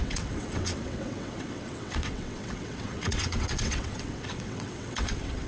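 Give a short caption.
Computer keyboard typing in irregular short runs of keystrokes with pauses between.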